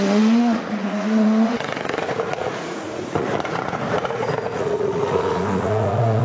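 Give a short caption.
Racing car engines at full throttle, their pitch climbing through each gear and dropping sharply on shifts and braking downshifts, one car after another with abrupt changes between them: a closed-wheel sports prototype, a Porsche 911 race car and a historic single-seater.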